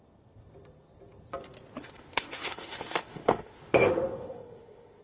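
Steel tape measure retracting with a rattle and a few sharp clicks as it snaps shut, then a steel framing square clanks and rings briefly, dying away over about a second.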